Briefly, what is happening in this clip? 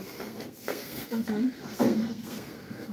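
Indistinct voices of people talking in a library, with a few short knocks.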